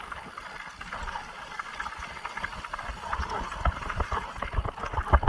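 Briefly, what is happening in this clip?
Mountain bike rolling over rough trail, with a steady rush of tyre and air noise and many irregular knocks and jolts from the bike.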